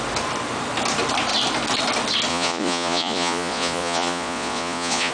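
Kittens playing on a carpeted cat tree: irregular light clicks, scratches and soft thumps from claws and paws on the sisal posts and carpeted platforms, with a few short high squeaks.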